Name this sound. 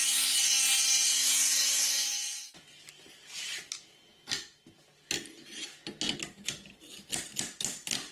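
rotary tool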